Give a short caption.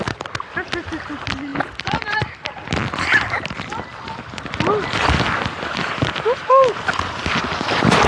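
Boys shouting and laughing as they ride down a water slide, over the rushing hiss of water running down the chute.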